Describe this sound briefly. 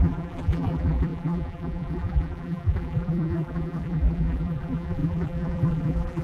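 Steady low rumble of engine and road noise heard inside the cabin of a Toyota HiAce van driving along.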